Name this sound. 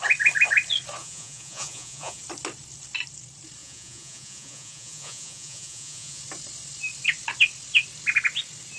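bird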